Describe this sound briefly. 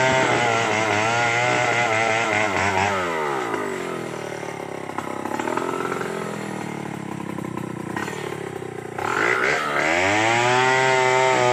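Stihl 070 two-stroke chainsaw cutting into a giant meranti trunk at full throttle.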